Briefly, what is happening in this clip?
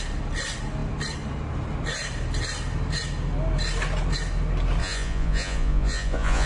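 A concrete mixer truck's diesel engine runs with a steady low hum.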